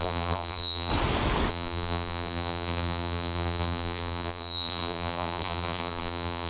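Light rain pattering on pond water, with scattered soft drip ticks. Twice, about half a second in and again about four and a half seconds in, a bird gives a short, high squeaky call that slides downward.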